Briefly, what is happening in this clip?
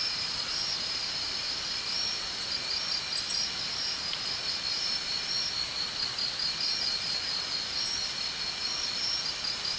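Crickets trilling continuously in a fast pulsing chirp over a faint, steady hiss of falling rain.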